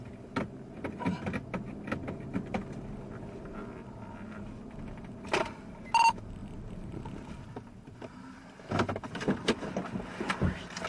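Patrol car cabin while driving slowly: a steady low engine and road hum with scattered clicks and knocks. A short beep sounds about five and a half seconds in, and a cluster of knocks and rustling comes near the end as the car pulls up.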